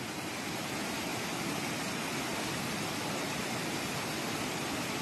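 Floodwater pouring over a dam spillway and rushing down a rocky channel: a loud, steady rush of water from a reservoir overflowing after heavy rain.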